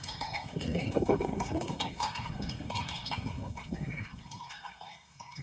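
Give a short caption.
Sheep bleating now and then, with the bell worn by one of the ewes clinking as the flock moves about.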